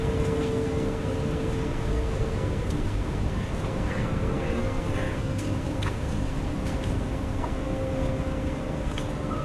Berlin, Plänterwald, Spree - at the river Spree, summer Sunday morning
place revisited on a summer Sunday morning, cement factory at work, a boat is passing-by, river sounds
(SD702, Audio technica BP4025)